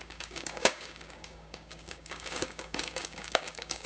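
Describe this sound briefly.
Plastic poly mailer crinkling and crackling as a serrated knife cuts into it. Irregular sharp crackles.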